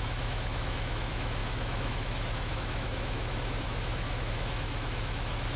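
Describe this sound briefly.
Stock VW Vanagon 2.1 L water-cooled flat-four (Wasserboxer) engine running at a steady idle.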